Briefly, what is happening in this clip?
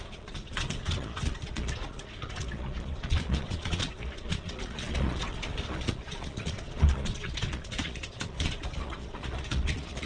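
Wind buffeting the microphone and water lapping and slapping against the hull of a drifting boat, with many small irregular knocks.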